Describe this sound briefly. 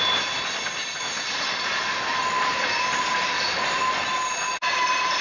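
Freight train of tank cars rolling past, steel wheels squealing in thin high tones over continuous clattering rumble.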